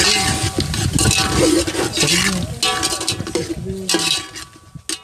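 A long metal ladle stirs and scrapes potatoes in oily masala inside a large aluminium cooking pot, with repeated clinks of metal on the pot. The strokes thin out and fade near the end.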